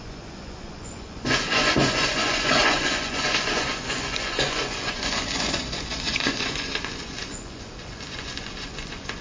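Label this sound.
record player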